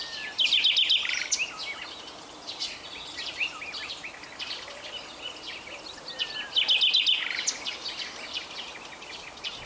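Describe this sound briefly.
Songbirds singing.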